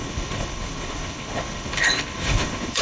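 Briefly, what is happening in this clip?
Scattered metallic clicks and clinks, a few of them sharp with a brief ring, as a keyway chisel tool is handled and fitted in a milling machine spindle.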